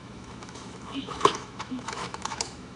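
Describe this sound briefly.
Cardboard box and packaging rustling and crinkling as a toy playset is unpacked by hand, with scattered sharp clicks and knocks of pieces being handled.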